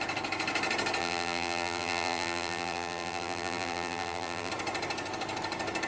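Small milling machine running with a boring head and boring bar, boring out a handlebar clamp bore under slow hand quill feed. A steady machine sound with a fast, even rhythm.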